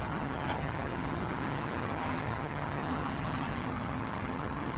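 Steady urban street and traffic noise. A single thump comes about a second in, and after that the low rumble eases off.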